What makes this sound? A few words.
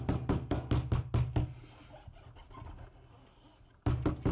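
hammer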